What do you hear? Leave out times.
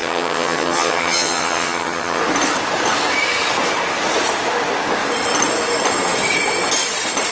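Korail Bundang Line electric multiple unit rolling slowly past on curved track: a steady rumble of wheels on rail, with high-pitched wheel squeal that comes and goes and a few sharp clicks from the rail joints.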